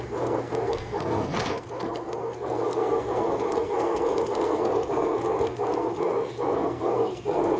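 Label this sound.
model train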